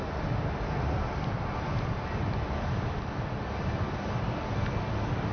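Steady low rumble of outdoor background noise with wind on a clip-on microphone; no distinct event stands out.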